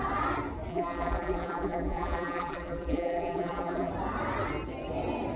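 A large group of young children's voices calling out together over the chatter of a crowded hall.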